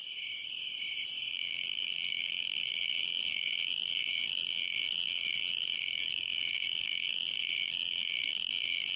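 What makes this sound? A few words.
insect chirring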